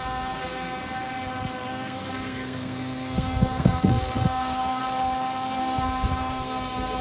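RC airboat's motor and air propeller running at a steady speed, giving a steady whine. A few low rumbles come about three and a half seconds in and again near the end.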